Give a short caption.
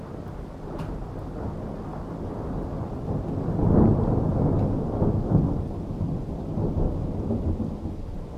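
A long peal of rolling thunder.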